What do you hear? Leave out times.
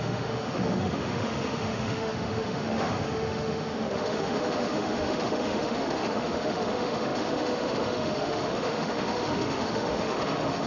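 Large engine lathe running, its cutting tool turning down a big steel shaft.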